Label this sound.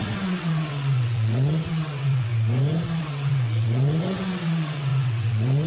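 car exhaust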